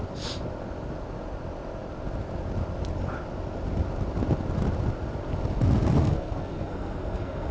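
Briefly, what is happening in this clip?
Honda Forza 350 single-cylinder scooter running along at road speed: a steady engine hum under rushing wind and road noise on the microphone.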